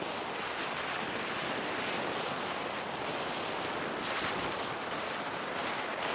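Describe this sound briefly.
Steady rushing wind on the microphone of a helmet-mounted 360° camera while riding an e-mountain bike, mixed with the rolling noise of the tyres on a gravel lane.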